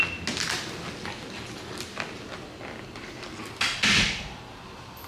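Clear paint protection film crinkling and crackling as it is lifted and pulled back by hand off the wet hatch edge. A few sharp crackles come early, then one loud crackle about four seconds in.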